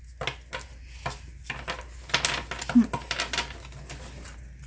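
Trading cards being handled and set down on a table: a run of irregular light taps and clicks.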